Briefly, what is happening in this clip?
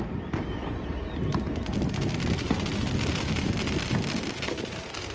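Many fireworks going off across the city at once: a dense, continuous mass of overlapping booms, pops and crackles with no let-up.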